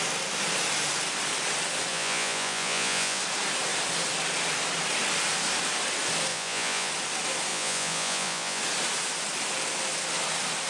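Gravel tumbling inside a Standard J-1 biplane's original fuel tank as a cement mixer turns it, making a steady rushing rattle. The gravel is scouring heavy rust from the inside of the tank.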